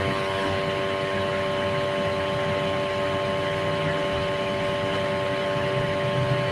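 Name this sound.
electrical hum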